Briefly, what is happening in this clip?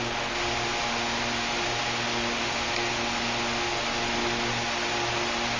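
Steady low hum with a hiss: workshop background noise.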